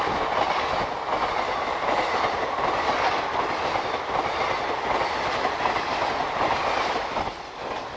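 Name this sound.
passenger train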